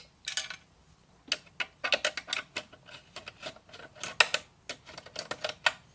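Small ratchet with a 5 mm socket clicking in short irregular runs as it turns out a coil-pack bolt, with light metal ticks from the tool and the bolt.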